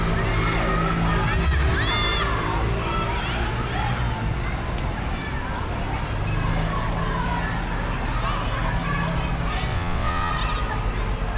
Soundscapes > Urban
City of Ghent 3
Soundscape of the city of Ghent. December 2025. Recorded with Stogie microphones in a Zoom F3.
belgium, ambiance, city, gent